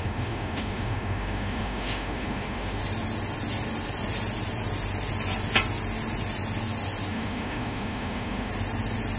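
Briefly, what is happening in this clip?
Beef smash burger patties and burger buns sizzling on a flat-top griddle, a steady frying hiss.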